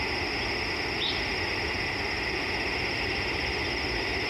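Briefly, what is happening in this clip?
Steady insect chorus holding two unbroken high-pitched bands, with scattered short bird chirps.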